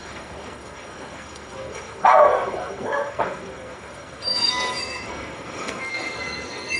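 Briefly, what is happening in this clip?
Dogs barking.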